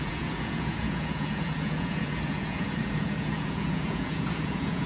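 Steady low hum of a motor or machine running, with one faint click about three seconds in.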